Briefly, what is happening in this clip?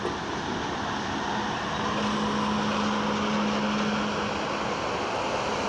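R42 New York City subway train rolling past on an elevated track: a steady rumble of steel wheels on the rails.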